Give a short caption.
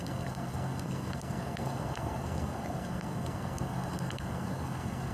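Wood campfire burning, with scattered sharp crackles and pops from the burning logs.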